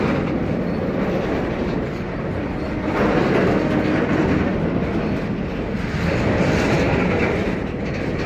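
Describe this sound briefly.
Indian Railways freight train of open wagons rolling past close by.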